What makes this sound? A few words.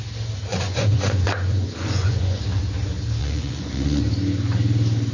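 engine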